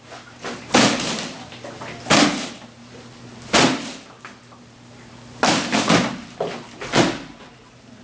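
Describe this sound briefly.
Hands and forearms striking the hollow plastic arms of an Attachemate strap-on Wing Chun training dummy: a long, irregular run of sharp knocks and slaps, often in quick flurries of two or three.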